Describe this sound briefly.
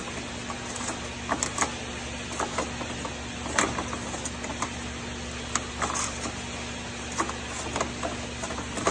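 Scattered metal clicks and knocks of a fuel filter wrench working a Cummins X15's spin-on fuel filter loose, over a steady low hum.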